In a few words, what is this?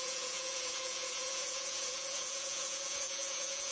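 ducted fan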